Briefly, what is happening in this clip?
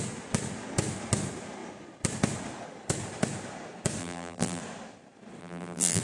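Kerala temple fireworks (vedikettu) going off in rapid succession.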